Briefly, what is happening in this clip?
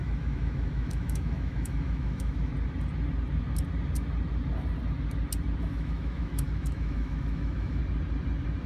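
Steel hand scaler scraping hard tartar off a dog's teeth: scattered faint, sharp ticks and clicks. Under it runs a steady low machine rumble, the loudest sound throughout.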